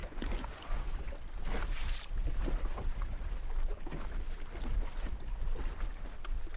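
Strong wind buffeting the microphone, with choppy water lapping and splashing irregularly against an inflatable boat.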